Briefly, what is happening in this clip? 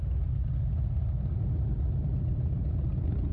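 Vehicle engine and road noise, a steady low rumble.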